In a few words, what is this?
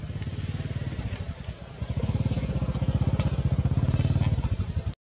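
engine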